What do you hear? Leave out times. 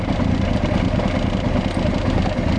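Honda CBR900RR Fireblade's inline-four engine idling steadily.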